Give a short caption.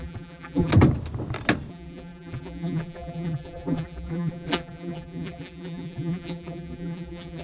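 Spring lake ice shifting and cracking along the shore as the sun warms it: sharp snaps and pops come irregularly throughout.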